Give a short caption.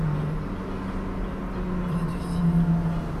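Engine and road noise inside a moving truck's cab.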